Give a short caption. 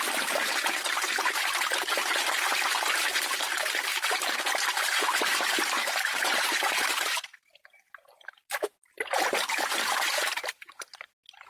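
Gold pan being shaken and swirled under shallow creek water, water sloshing and trickling over its rim as the gravel is washed down.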